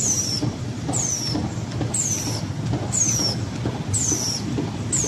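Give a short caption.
High-speed flexo printer line for corrugated board running, with a steady low mechanical rumble.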